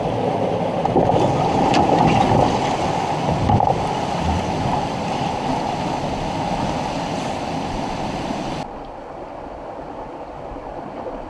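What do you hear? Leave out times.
Dry grass and willow branches rustling and scraping against a canoe as it is hauled along a riverbank, in loud clattering spells over a steady rushing noise.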